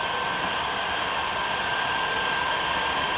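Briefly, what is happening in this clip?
Electric heat gun running steadily, its fan blowing hot air with a thin steady whine, aimed at a car's rear fender lip to soften it for rolling.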